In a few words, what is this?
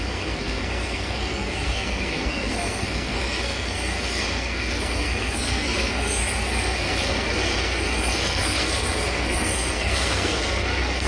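dump truck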